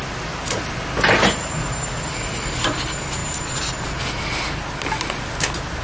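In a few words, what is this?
knock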